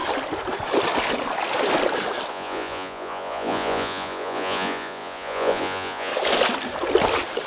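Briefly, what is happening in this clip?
River water rushing, with irregular splashes as a hooked fish is played on the line and brought in.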